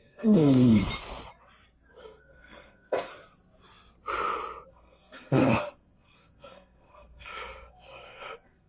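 A man's loud, strained grunt with falling pitch about half a second in, followed by hard breathing and gasps, with a second short, loud burst about five and a half seconds in: effort sounds at the end of a heavy set of dumbbell chest flies.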